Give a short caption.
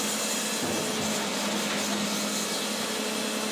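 Refuse truck's diesel engine running, rising and falling in pitch several times as it revs up and settles back.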